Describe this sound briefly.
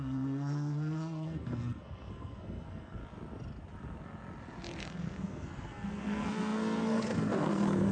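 Rally car engines accelerating hard along a gravel stage, the pitch climbing and dropping back several times through gear changes.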